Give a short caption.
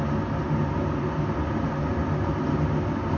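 A steady low rumble and hum of a running machine, with a hiss on top that drops away in two steps.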